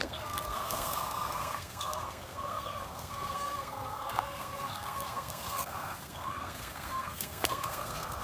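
Chickens clucking, a steady run of short repeated calls, with a few faint knocks.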